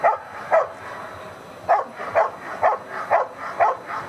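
German Shepherd Dog barking at a helper in a bite sleeve while guarding him, about two sharp barks a second, with a pause of about a second after the first three.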